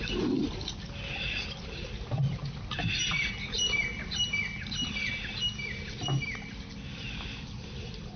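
Cardboard boxes being handled and set down on the ground, giving a few dull knocks and scrapes, the loudest about a second and about two and a half seconds in. In the middle, a bird calls a quick run of short falling notes, about three a second.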